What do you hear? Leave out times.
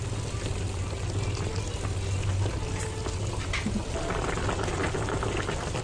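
Tilapia pindang broth bubbling at a boil in a pan, slowly getting louder.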